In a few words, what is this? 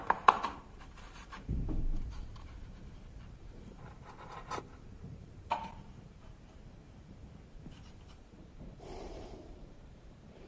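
disc sander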